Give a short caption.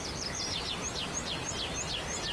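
Songbirds singing at a woodland edge.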